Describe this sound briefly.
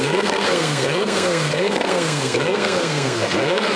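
Porsche GT3 flat-six being free-revved through a new aftermarket titanium exhaust, with the muffler deleted and the catalytic converters kept.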